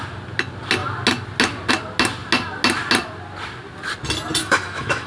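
A hammer striking a screwdriver held against the riveted clutch outer housing of a Honda TMX 155 engine, about nine sharp metal blows at roughly three a second, then a few lighter, ringing taps near the end. The blows are knocking out the housing rivets to get at the clutch rubber dampers.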